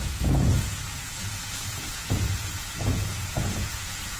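Chopped onion and garlic sizzling in oil in a nonstick frying pan, with a few short knocks and scrapes as they are stirred with a spatula; the first knock, about half a second in, is the loudest, and three more come in the second half.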